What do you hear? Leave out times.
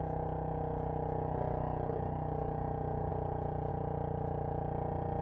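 Royal Enfield Bullet 500's air-cooled single-cylinder engine running steadily at cruising speed, its exhaust note coming through a Punjab Long Bottle silencer, heard from the rider's seat.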